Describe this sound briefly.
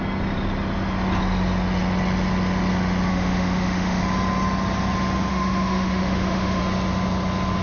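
Large diesel engines of silage-packing tractors and a silage truck running steadily under load.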